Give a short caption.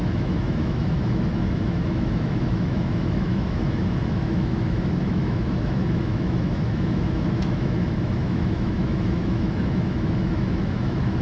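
Steady cabin noise of a Boeing 777-200ER in flight, heard from a window seat just ahead of the wing. It is a constant low rush of airflow and its Rolls-Royce Trent engines, with a faint steady hum above it.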